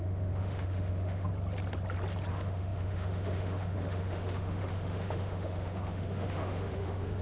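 Outboard motor running at a steady low speed, a constant low hum, with water rushing and splashing along the boat's hull that grows louder about half a second in.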